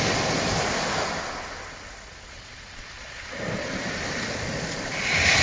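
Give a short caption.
Sea surf breaking on a shingle beach in two surges.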